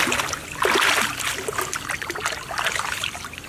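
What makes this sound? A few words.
water splashing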